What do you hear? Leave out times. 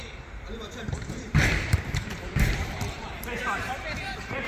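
A football being kicked during play: several sharp thuds.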